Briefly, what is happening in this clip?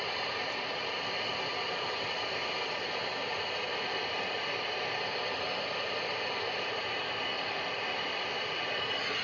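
Handheld gas torch burning with a loud, steady hiss as a copper refrigerant pipe joint is brazed to seal a leak.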